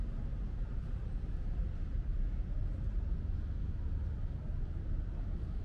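Steady low background rumble with an even haze of noise over it, unchanging throughout.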